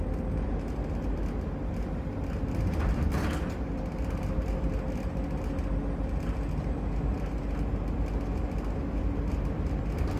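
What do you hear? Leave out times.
Optare Solo M950 bus heard from inside the passenger saloon while under way.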